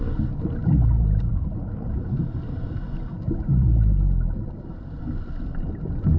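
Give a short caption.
Scuba diver breathing through a regulator underwater.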